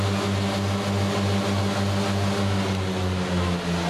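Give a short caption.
Deutz-Fahr tractor engine running at steady high revs while driving Krone disc mowers, with a whirring rush over the top.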